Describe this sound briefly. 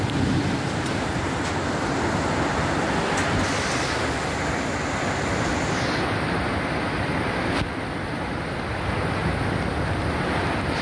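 Heavy rain pouring steadily.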